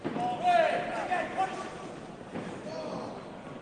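A man's raised voice shouting from cageside, starting about half a second in and lasting about a second, over the murmur of the crowd in the hall. The crowd murmur carries on more faintly after the shout.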